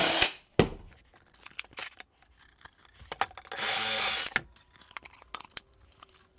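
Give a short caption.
Power drill boring pocket holes through an aluminium pocket-hole jig into a pine board.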